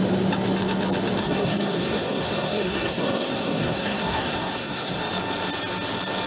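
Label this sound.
band saw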